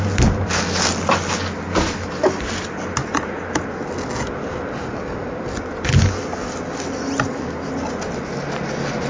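Handling noise from a trading-card hobby box being unwrapped and cut open on a table: scattered clicks, scrapes and knocks of the box and wrapping, with a heavier thump about half a second in and another about two-thirds of the way through.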